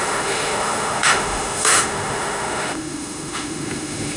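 Two sharp clicks about two-thirds of a second apart over faint room tone, with a smaller click near the end.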